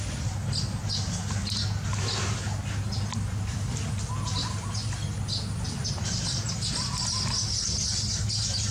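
Short, high chirps from weaver birds at a woven grass nest, coming irregularly one or two a second and crowding together near the end, over a steady low hum.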